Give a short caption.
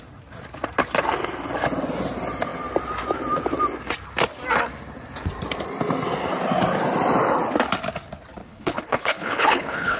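Skateboard wheels rolling on smooth concrete, a steady rumble, broken now and then by sharp clacks of a board hitting the ground.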